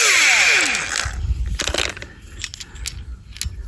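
Cordless impact wrench with a 22 mm deep socket spinning off the top nut of a diesel fuel injector: a sudden start, about a second of running that winds down with a falling whine, then a second short burst about one and a half seconds in. Faint clicks of metal parts being handled follow.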